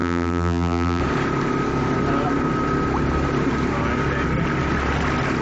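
A boat's engine running steadily, heard from on board over a hiss of water and wind.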